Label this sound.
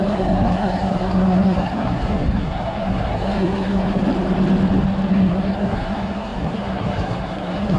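boat motor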